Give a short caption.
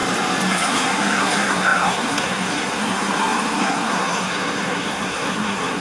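City street noise with a siren.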